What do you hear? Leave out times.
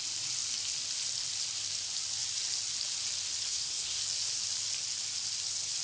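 Coated chicken pieces deep-frying in hot oil: a steady, loud sizzle with a couple of light clicks.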